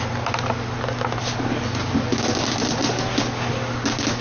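A puppy's claws clicking on a tile floor as it trots about: scattered taps, with a quick flurry of them around the middle and another short run near the end.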